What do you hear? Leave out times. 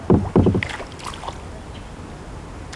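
Water splashing and knocking against a plastic kayak hull.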